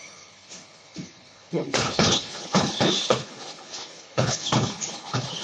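Gloved punches landing on a heavy bag in quick, irregular combinations, starting about two seconds in.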